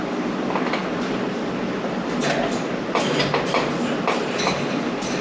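Light, sharp clicks and taps, about six of them and mostly bunched together past the middle, from budgies clambering on window blinds. A faint high chirp comes near the end.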